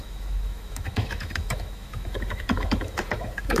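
Typing on a computer keyboard: a run of irregular key clicks.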